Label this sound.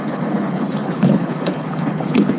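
kayak knocks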